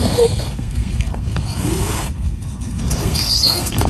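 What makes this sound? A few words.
dog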